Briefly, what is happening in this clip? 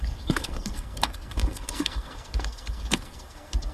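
Crucian carp being gathered off wet wooden pier planks into a bucket of water: about a dozen irregular sharp knocks and slaps of fish on the boards and in the bucket, over a low rumble of wind on the microphone.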